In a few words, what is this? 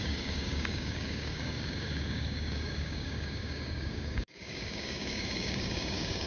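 steam locomotive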